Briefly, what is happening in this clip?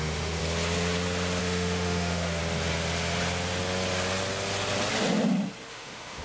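Off-road SUV engine idling steadily.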